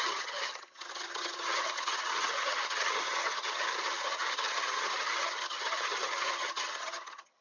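Hand-cranked drum carder turning, its wire-toothed drums combing wool-blend fibre into a batt with a steady hiss. It breaks off briefly about half a second in and stops near the end.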